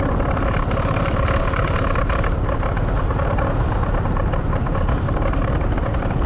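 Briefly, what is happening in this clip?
Motorbike engine running at steady riding speed.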